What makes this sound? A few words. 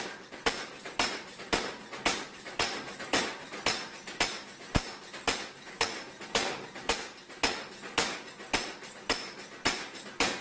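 hammer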